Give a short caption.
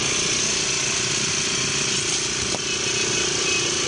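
A motor running steadily: a constant mid-pitched hum with a hiss above it, at an even level throughout.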